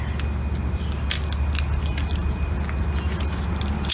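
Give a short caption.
Light clinks and clicks of small metal S-hooks and their card packaging being handled, scattered through.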